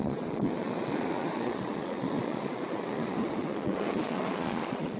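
Wind buffeting the action camera's microphone over the wash of waves at the shore, steady, with a slight swell about four seconds in.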